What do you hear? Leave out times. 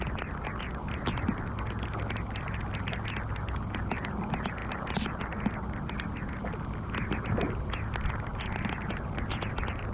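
Steady heavy rain falling on open water and a small boat, full of quick sharp ticks of drops, over a steady low rumble.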